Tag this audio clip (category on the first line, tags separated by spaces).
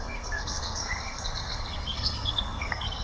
Soundscapes > Nature
phenological-recording natural-soundscape nature field-recording raspberry-pi meadow soundscape alice-holt-forest